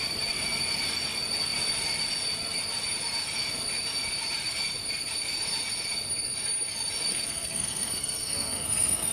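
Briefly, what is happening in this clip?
Train wheels squealing against the rails: a loud, continuous high-pitched squeal made of several held tones, steady in level throughout.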